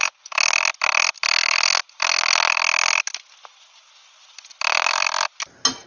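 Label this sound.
metal scraping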